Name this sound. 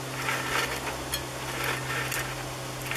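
model cowl flaps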